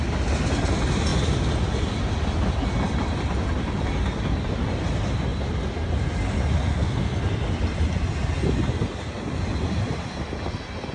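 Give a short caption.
Freight cars (tank cars, boxcars and container well cars) rolling past.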